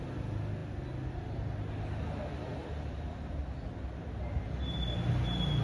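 Steady low rumbling background noise, with a brief thin high tone near the end.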